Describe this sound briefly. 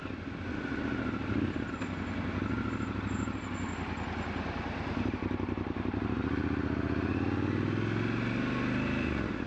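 Triumph Scrambler 1200 XC's 1200 cc parallel-twin engine running under way. The revs rise and fall several times, with the pitch climbing and dropping back.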